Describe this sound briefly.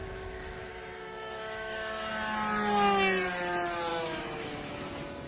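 Propeller-driven radio-controlled warbird model planes flying, several engine notes droning together.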